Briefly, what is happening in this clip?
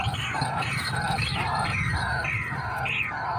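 White-breasted waterhen calling: a fast rattle.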